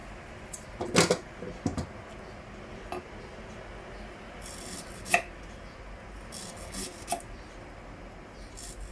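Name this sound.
water tap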